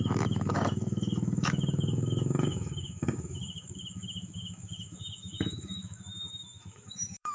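Night insects: crickets chirping at an even pace of about four chirps a second over a steady high trill. A louder low, motor-like drone dominates the first two and a half seconds and then fades, with a few scattered clicks.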